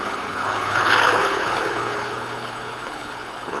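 Farm tractor engine working in a nearby field during manure spreading, swelling about a second in and then fading away.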